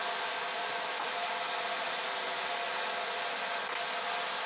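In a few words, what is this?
fan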